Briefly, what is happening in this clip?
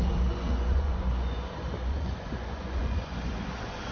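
A Tatra T3 tram passing close by on street track.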